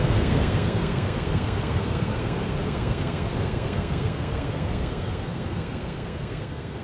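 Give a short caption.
River running high with a lot of water, rushing over rocks in a steady wash.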